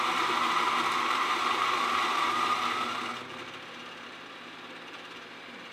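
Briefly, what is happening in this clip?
Baratza Forte coffee grinder grinding a single dose of beans: a loud, steady motor-and-burr whir.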